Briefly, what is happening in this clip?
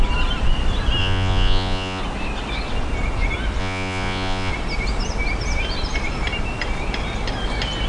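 3000-class diesel railcar running past.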